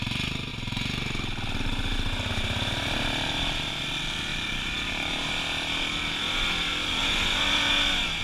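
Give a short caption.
Yamaha Raptor 350 ATV's single-cylinder engine running under way on a trail ride, its note rising and falling with the throttle.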